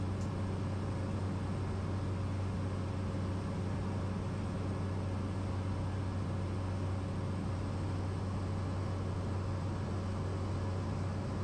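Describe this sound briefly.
Cessna 208B Caravan's PT6A turboprop engine and propeller running steadily in flight: an unchanging drone with a strong low hum.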